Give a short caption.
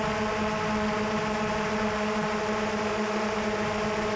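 Quadcopter drone's motors and propellers humming at a steady pitch, the pitch wavering slightly a few times.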